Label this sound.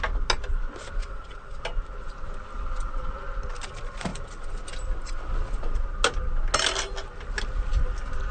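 fishing gear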